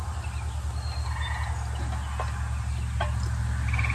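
A short, rapidly pulsed animal call about four seconds in, over a steady low rumble.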